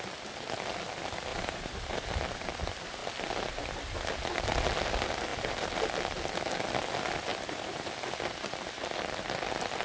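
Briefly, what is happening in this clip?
Steady rain falling. Under it, the C12 66 steam tank locomotive works hard uphill.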